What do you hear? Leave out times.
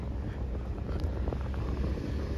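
Wind buffeting a camera microphone mounted outside a moving off-road vehicle, a heavy low rumble mixed with the vehicle's running noise on a dirt track.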